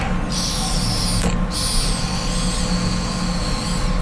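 A long, faint draw on a 10 Motives disposable e-cigarette with a very airy draw: a thin, high whistling hiss of air through the device from about half a second in until near the end, with one small click partway through.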